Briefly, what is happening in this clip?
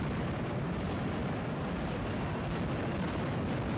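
Mascletà firecrackers going off in a dense, continuous barrage of booms and cracks with no gaps between them, the closing 'terremoto' of a daytime Fallas firework display.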